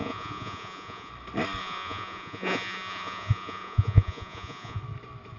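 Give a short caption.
KTM 250 XC-W two-stroke single-cylinder dirt bike engine revving up and down as it pulls away on dirt.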